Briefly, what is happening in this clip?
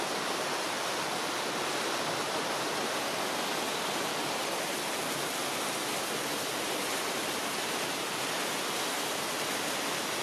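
Small water cascade spilling down the side of a stone planter, a steady, even rush of falling and splashing water.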